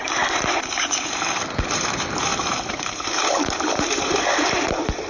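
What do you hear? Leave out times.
A dense rushing hiss with many sharp clicks and crackles scattered through it, an overwhelming layer of noise in a sound-art piece meant to evoke auditory hallucinations.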